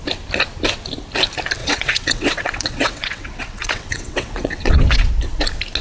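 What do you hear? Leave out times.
Close-up chewing of a large-size strawberry-white Kinoko no Yama, a chocolate-capped cracker biscuit.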